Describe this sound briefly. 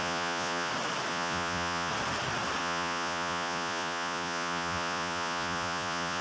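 Heavy tropical rain pouring steadily onto concrete paving and a road, an even, unbroken hiss.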